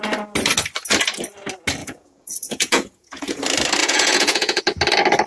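Metal clicks and rattles of a doorknob and its latch assembly being worked loose and pulled from the door, followed about three seconds in by a rasping rattle that lasts about two seconds.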